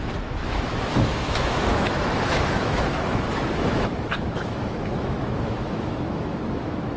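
Ocean surf washing steadily against the rock platform, mixed with wind on the microphone, with a couple of light clicks about halfway through.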